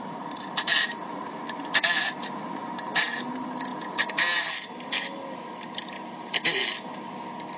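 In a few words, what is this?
electric ratchet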